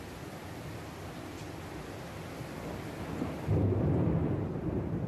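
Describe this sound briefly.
Heavy rain pouring steadily in a thunderstorm.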